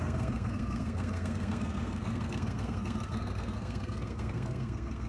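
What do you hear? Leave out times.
Custom 1971 GMC 1500 pickup's rear-mounted engine running loudly through open headers.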